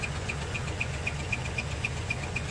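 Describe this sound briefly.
Decorated truck's diesel engine idling through a manifold-split (mani-wari) exhaust, a steady, rapid, even pulsing beat.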